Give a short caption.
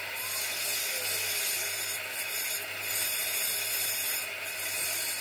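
Electric bench grinder running with a steady motor hum while a bacan gemstone is pressed against the spinning wheel and ground to shape, a continuous rasping grind over the hum.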